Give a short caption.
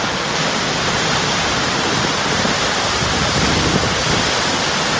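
Steady roar of the McCloud River waterfalls and rushing whitewater.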